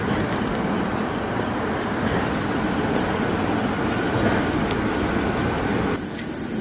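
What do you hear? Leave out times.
Crickets chirping in a steady high trill over a background hiss.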